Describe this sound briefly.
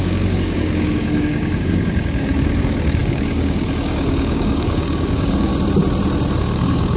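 Case skid steer engine running steadily as it brings up and tips its loaded bucket.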